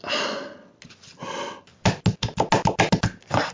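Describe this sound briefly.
Close-up food-preparation sounds in a string of short, separate bursts with brief gaps between them, among them gloved hands squishing raw chicken pieces in a glass bowl. Some bursts are quick runs of sharp clicks and taps.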